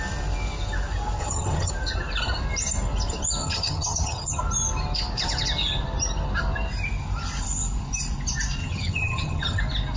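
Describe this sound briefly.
Several songbirds chirping and calling in short, scattered notes, with a steady low hum underneath.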